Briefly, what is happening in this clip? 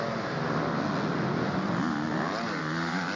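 Motocross bike engines revving on a dirt track, the pitch rising and falling with the throttle, with more than one engine heard at once.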